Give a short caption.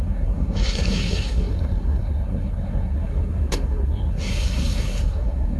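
Steady low rumble and hum of an idling vehicle engine, heard from inside the cab.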